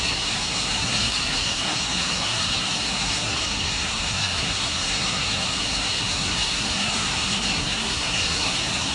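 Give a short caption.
F-35B Lightning II's F135 jet engine running on deck with its lift-fan doors open for short-takeoff/vertical-landing mode: a steady whine over a rumble.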